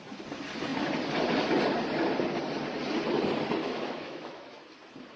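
Hailstones and heavy rain pelting down in a severe hailstorm, a dense rattling noise that swells about half a second in and fades toward the end.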